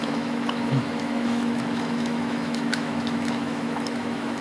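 Eating and handling of pani puri: a few faint clicks and crackles of crisp puris, wet chewing and squishing, and a soft thump about a second in, over a steady low hum.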